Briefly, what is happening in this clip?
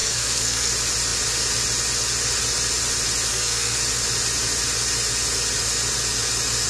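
Cordless drill with a small bit boring through the solid plastic of a fence tester's ground-probe handle. Two sharp clicks come first.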